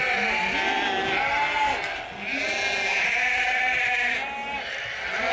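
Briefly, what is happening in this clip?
A flock of ewes and lambs bleating without a break, many calls overlapping at different pitches.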